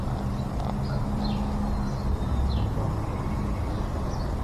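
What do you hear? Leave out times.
Beer poured hard into a tall glass, a thin steady stream splashing into rising foam.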